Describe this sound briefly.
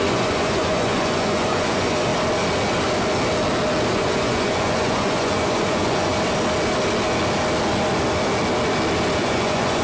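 Steady in-flight aircraft noise heard from aboard: engine drone and rushing air, unchanging throughout, with a faint steady hum running through it.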